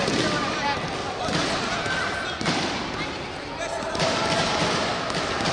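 Sound of a taekwondo sparring bout in a sports hall: voices shouting at intervals over repeated thuds and slaps of bare feet stepping and kicking on the mat, all echoing in the hall.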